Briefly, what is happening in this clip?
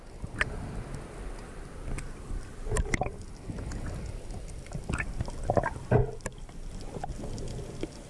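Muffled, low sloshing and gurgling of water around a camera in an underwater housing during a spearfishing dive, with scattered sharp clicks.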